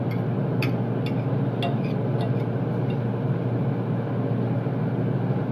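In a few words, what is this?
fork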